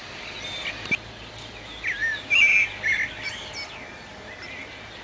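Small songbirds chirping and calling in short, rapid phrases, with one sharp click about a second in.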